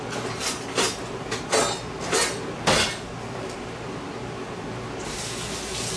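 A spoon knocking against a pot while stirring a fruit sauce: several clinks, the last and loudest a sharp tap about two and a half seconds in, then a hiss near the end.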